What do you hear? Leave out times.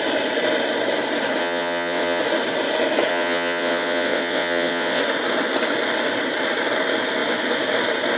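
Steady hiss of a propane torch flame, with a hammer striking a heated steel nail against a bench vise.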